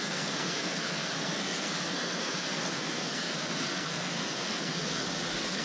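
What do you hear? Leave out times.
A tall waterfall plunging into its pool, making a steady, even rush of falling water.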